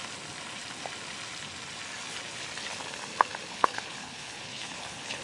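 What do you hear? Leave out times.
Flowing basaltic lava giving a faint, steady crackling sizzle as its cooling crust splits and shifts.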